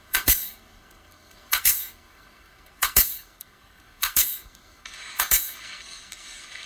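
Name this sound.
nail gun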